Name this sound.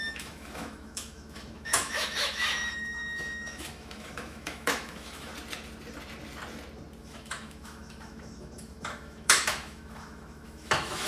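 cordless drill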